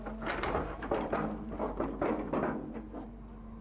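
Wheeled excavator loading a dump truck: a bucketful of soil and stones clattering into the truck's steel bed in a rapid run of knocks, over the steady hum of the diesel engines.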